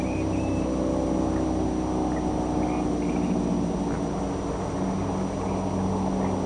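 An engine drones steadily, its pitch sinking slowly.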